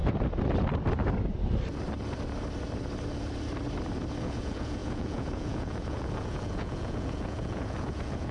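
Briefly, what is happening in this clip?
Italika V200 motorcycle riding at road speed: heavy wind buffeting on the microphone over the engine and road noise.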